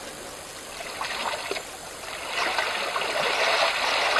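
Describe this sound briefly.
An African elephant wading through a waterhole, the water sloshing and splashing around its legs.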